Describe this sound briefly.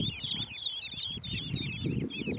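Many newly hatched ducklings peeping rapidly and continuously in high, short chirps.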